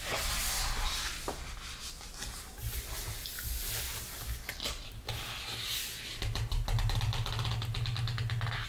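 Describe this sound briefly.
Thick pages of a large hardcover coffee-table book being turned and smoothed by hand: paper rustling and swishing in uneven swells, with a few sharp clicks as pages are handled.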